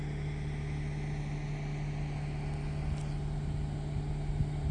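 Steady low engine hum, as of a vehicle running, that cuts off suddenly near the end.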